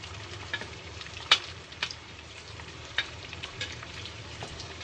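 Ghee sizzling gently around dried fruits and nuts frying in a non-stick kadai, with a few sharp clicks of a spoon against a plate and the pan as slivered almonds are pushed in; the loudest click comes about one and a half seconds in.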